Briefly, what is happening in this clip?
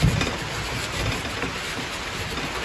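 A rag rubbing excess wood finish off the carved, beaded wooden frame of an antique bed crown, with a few light clicks.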